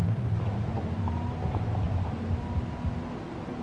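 A low, steady motor hum.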